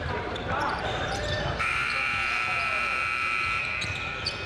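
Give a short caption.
Basketball game sounds in a large gym: a ball bouncing and sneakers squeaking on the hardwood over crowd chatter.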